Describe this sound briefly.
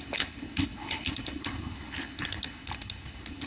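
Wood fire crackling.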